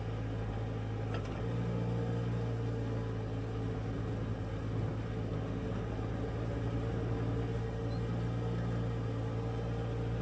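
Mini excavator's diesel engine running steadily under load, with a constant low hum, and a faint knock about a second in.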